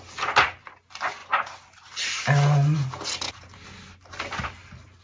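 Sheets of paper rustling and crinkling in a series of short handling noises as a large printed poster is folded up and a paper zine booklet is opened. A brief murmured voice sound comes about two and a half seconds in.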